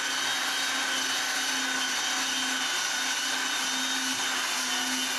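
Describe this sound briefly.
Handheld belt sander with an 80-grit belt running steadily as it is pushed along a wooden board: a constant motor whine over the hiss of the belt on the wood.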